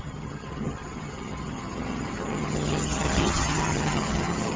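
Small motor vehicle engine running on the road, growing louder from about two seconds in as it draws close.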